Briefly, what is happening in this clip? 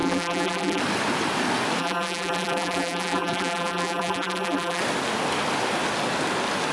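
Heavy rain pouring down onto pavement and parked cars as a steady, dense hiss. A few brief louder splats stand out.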